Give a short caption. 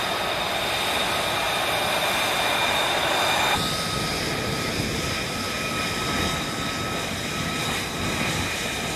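F-35B Lightning II's F135 jet engine running at taxi power: a steady high whine over a rushing noise.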